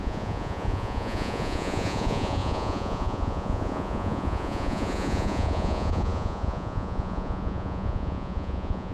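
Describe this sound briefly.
Vehicle tyres hissing on a wet road over a steady low traffic rumble.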